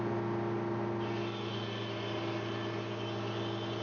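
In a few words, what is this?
circular sawmill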